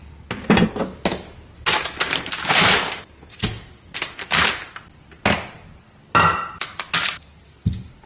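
Irregular knocks, thuds and crinkles of packaged ingredients being set down one after another on a kitchen counter, with a louder rustle of packaging about two and a half seconds in.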